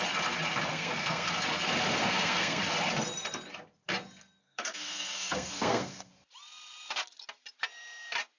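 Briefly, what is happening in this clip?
DeWalt cordless drill boring holes through galvanized sheet-metal ductwork.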